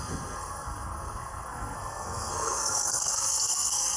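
City street traffic with a steady rumble. A car passing close adds a loud high hiss that swells about two seconds in and peaks near the end.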